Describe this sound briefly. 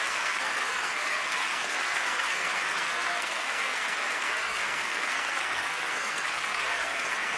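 Concert audience applauding steadily.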